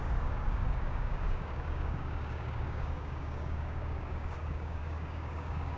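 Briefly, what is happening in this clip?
A motor vehicle's engine running close by: a low rumble.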